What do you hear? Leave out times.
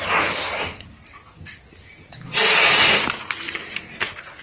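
Paper pages of a book being turned by hand, rustling.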